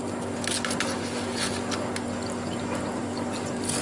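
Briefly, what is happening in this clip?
Handfuls of wet, washed white rice dropped into a saucepan of boiling water: scattered clusters of splashes and wet squishes, over a steady low hum.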